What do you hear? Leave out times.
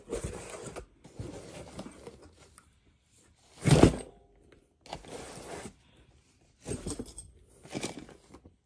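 Cardboard shipping box and its packaging being handled: irregular rustling, scraping and knocks of cardboard and plastic-wrapped packs.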